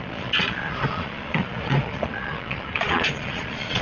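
Several light, separate clicks and taps from a steel spoon, a steel bowl and a plastic sippy cup being handled during spoon-feeding.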